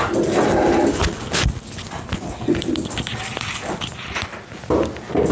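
A pet dog making short vocal sounds, with several sharp clicks and knocks from a microphone being handled.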